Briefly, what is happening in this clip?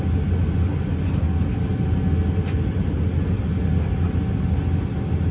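Steady low rumble inside the cabin of an Airbus A319-132 as it is pushed back from the gate.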